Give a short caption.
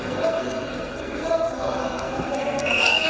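Wrestling-bout ambience in a large hall: voices calling out from around the mat over dull thuds of the wrestlers' feet and bodies on the mat.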